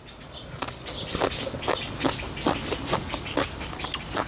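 Close-miked mouth chewing a mouthful of spicy green papaya salad: a run of wet, crunchy chewing clicks about twice a second, starting about a second in.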